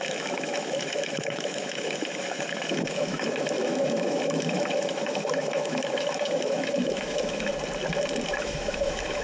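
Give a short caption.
Underwater ambience: a steady hum with a constant scatter of fine crackling clicks.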